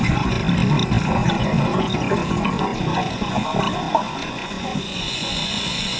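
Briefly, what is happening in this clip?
Scuba diver breathing through a regulator.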